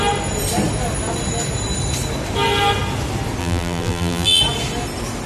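Brief indistinct voices over a steady low hum of background traffic noise; about four and a half seconds in, one short, loud, high-pitched horn toot.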